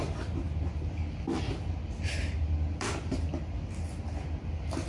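Cardboard doll box being pulled open by hand: scattered packaging clicks and scrapes, with a sharp snap about one and a half seconds in and another click at three seconds, over a steady low hum.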